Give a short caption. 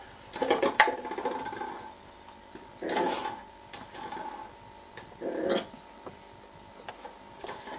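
A young puppy growling in play, in short stretches.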